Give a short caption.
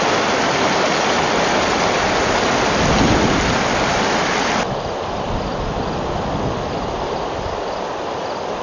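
River rapids rushing steadily.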